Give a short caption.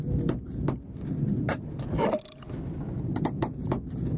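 Workshop handling noise: scattered sharp knocks and clicks and some scraping over a steady background hum.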